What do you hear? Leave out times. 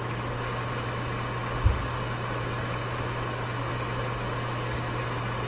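Steady low background hum.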